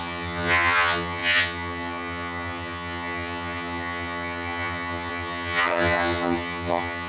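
A metal spoon scraping and clinking against a large steel cooking pot as thick vegetable soup is scooped out. It comes in two short bursts of clatter, about a second in and again near six seconds, over a steady low hum.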